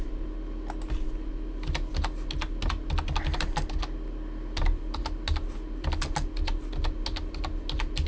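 Typing on a computer keyboard: a run of irregular keystrokes starting about one and a half seconds in, over a steady low electrical hum.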